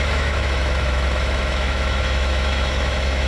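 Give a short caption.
Paramotor engine running steadily in flight.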